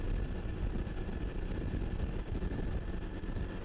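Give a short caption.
Yezdi Adventure's single-cylinder engine running steadily at highway cruise around 90 km/h, mixed with wind rushing over the microphone and tyre noise.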